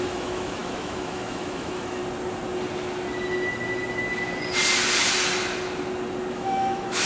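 Electric commuter train at a station platform: a steady hum, a thin high squeal for about a second and a half, then two loud bursts of compressed-air hiss about two seconds apart.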